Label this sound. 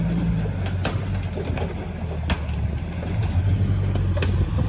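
vehicle engine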